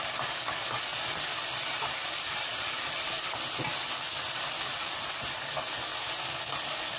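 King oyster mushrooms and sliced chili peppers sizzling steadily as they stir-fry in a frying pan, with a wooden spatula scraping and knocking against the pan now and then, most sharply about four seconds in.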